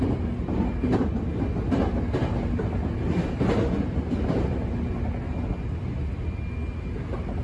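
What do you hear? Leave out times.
Hankyu 7300 series electric train running at speed, heard from inside the passenger car: a steady rumble of wheels on rail.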